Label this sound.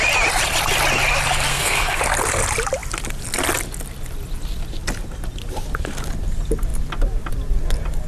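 fish splashing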